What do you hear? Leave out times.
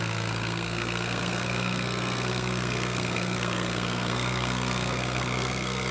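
Allis-Chalmers D-17 farm tractor engine running steadily under load as it pulls a weight-transfer sled, its pitch holding nearly constant.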